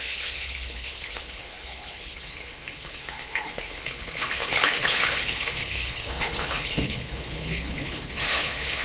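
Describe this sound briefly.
Sliced red onions hitting hot oil in a large aluminium pot and sizzling.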